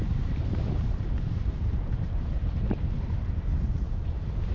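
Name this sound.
wind noise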